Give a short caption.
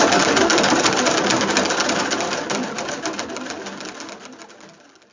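Many boomwhackers, plastic tuned percussion tubes, struck in a fast continuous clatter of hollow pitched tones.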